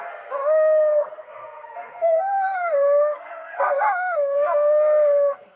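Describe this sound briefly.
Alaskan malamutes howling and whining, a near-continuous run of wavering calls that rise and fall in pitch, broken by short pauses.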